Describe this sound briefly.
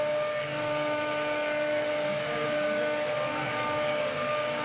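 CNC router spindle running with a steady whine while carving a wooden door, its lower tone coming and going as the cut changes.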